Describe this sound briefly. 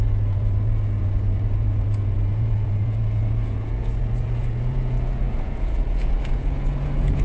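Car engine and road noise heard from inside the cabin of a moving car.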